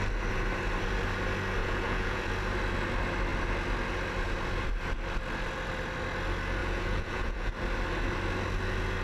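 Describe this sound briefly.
Yamaha ATV engine running at a steady cruising pitch at speed on a rough dirt road, with heavy wind rush and occasional knocks from the bumps.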